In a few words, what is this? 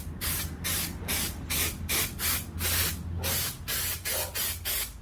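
spray adhesive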